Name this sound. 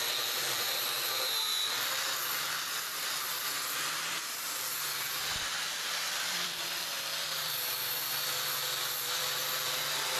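angle grinder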